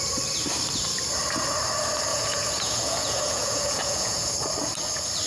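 Steady high-pitched drone of insects, with a lower steady hum joining about one and a half seconds in and a single sharp click about four and a half seconds in.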